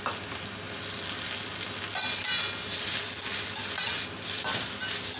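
Chinese cabbage stems and mushrooms sizzling in a stainless steel wok while being stir-fried with a metal spatula. About one and a half seconds in, the spatula starts scraping and knocking against the wok, several strokes a second, each with a short metallic ring over the steady sizzle.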